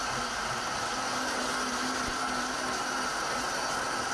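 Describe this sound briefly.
Vitamix Ascent A3500 blender running its smoothie preset program, blending a full jar of greens and frozen fruit: a loud, steady whir with a constant motor whine that swells and eases a little over the run.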